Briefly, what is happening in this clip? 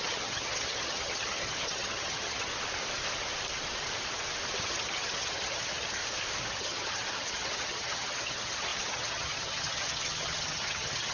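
Steady rain sound, an even hiss of falling rain with fine pattering drops and no change throughout, used as the masking bed of a subliminal audio track.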